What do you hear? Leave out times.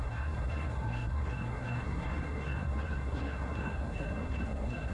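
Railroad crossing warning bells ringing over a steady low rumble of a train.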